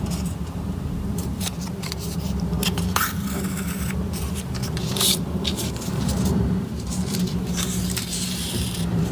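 Cardstock puppet pieces rustling and scraping as baker's twine is threaded with a needle through their punched holes, with a few soft clicks. A low steady hum runs underneath.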